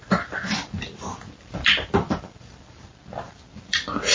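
Chopsticks picking through seasoned dried squid strips in a plastic takeout container: a few faint clicks, one sharper click about two seconds in, then a short breathy hiss near the end.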